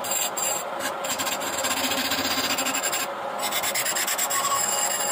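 Hand-held turning tool scraping against spinning wood on a lathe: a steady scratchy rubbing that runs on without a break.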